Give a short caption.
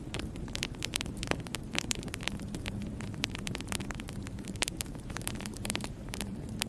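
Wood fire in a fireplace crackling, with many quick sharp pops and snaps over a low steady hum.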